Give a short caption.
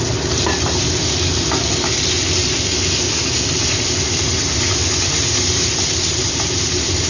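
Minced beef sizzling in hot oil with chopped garlic in a nonstick wok, stirred and broken up with a plastic slotted spatula that scrapes against the pan.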